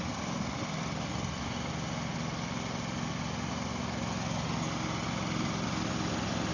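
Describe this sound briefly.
John Deere LT180 lawn tractor's engine running steadily, a continuous hum, while the tractor is driven slowly across the lawn.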